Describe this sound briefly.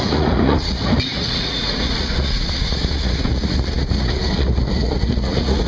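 Heavy wind buffeting on the microphone over the running noise of a moving passenger train, heard from its open door.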